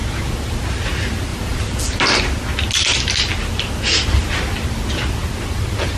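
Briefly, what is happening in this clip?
Belongings being handled and packed into a suitcase.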